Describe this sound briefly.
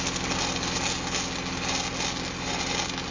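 Stick (arc) welding on heavy steel.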